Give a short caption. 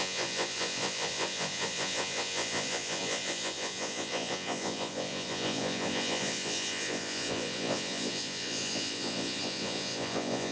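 Small narrow-gauge steam locomotive working, with a steady hiss of steam and a quick regular beat.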